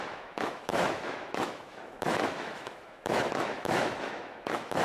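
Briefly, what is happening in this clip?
Weco Black Ice firework battery firing.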